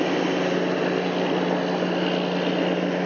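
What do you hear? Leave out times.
Diesel engine of a gravel-carrier ship running steadily at low speed: a constant low drone with a steady hum that does not change.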